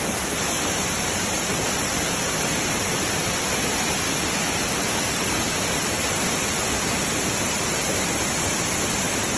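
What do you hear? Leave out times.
Silver Waterfall, a tall mountain waterfall, rushing heavily down over rock in a steady, dense wash of water noise.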